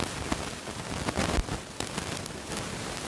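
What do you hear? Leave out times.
Drafting on paper with a pencil, a steel ruler and a marker: irregular taps, clicks and scratching on the paper.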